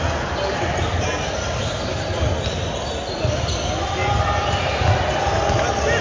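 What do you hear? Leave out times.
Basketball game in a gym: a ball bouncing on the hardwood court as it is dribbled, with spectators and players talking in the background, echoing in the large hall.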